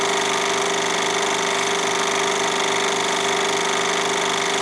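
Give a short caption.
Film projector running: a steady motor hum with a fast, even clatter of the film transport.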